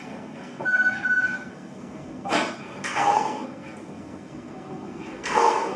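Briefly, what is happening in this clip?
A man breathing hard through dumbbell push presses.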